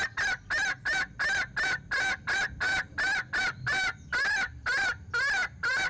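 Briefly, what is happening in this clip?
A junglefowl hen's 'bekikuk' call, the call used to lure males.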